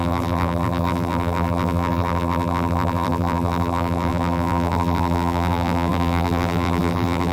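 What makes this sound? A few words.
truck engine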